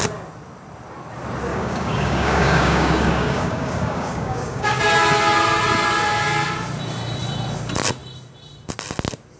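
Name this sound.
welding arc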